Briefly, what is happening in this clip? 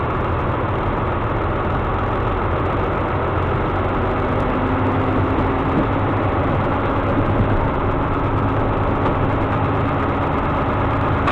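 Tow truck's engine idling steadily.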